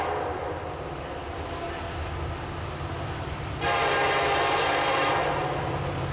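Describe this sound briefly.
Norfolk Southern EMD SD70ACe diesel locomotive sounding its horn in the grade-crossing pattern, long, long, short, long, over the low rumble of its engine. The last blast drops in pitch as the locomotive passes.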